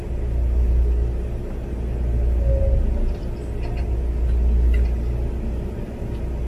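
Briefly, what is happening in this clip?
Steady low rumble of a Kintetsu Hinotori (80000 series) electric limited express train running at speed, heard from inside the passenger cabin.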